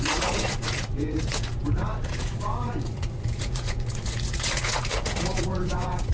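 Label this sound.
foil wrapper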